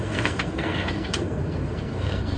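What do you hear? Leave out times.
Steady background hiss of wind, broken by scattered light clicks and knocks of gear being handled in a hunting blind.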